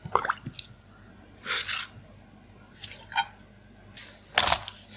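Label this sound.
food preparation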